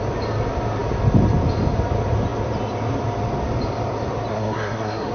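Steady city background hum: a constant mechanical drone, low with a couple of steady higher tones over it, and a brief louder low rumble about a second in.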